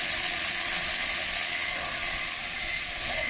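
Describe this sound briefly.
Log flume water rushing steadily along the ride channel: a broad, even hiss that holds at one level throughout, with faint steady tones beneath it.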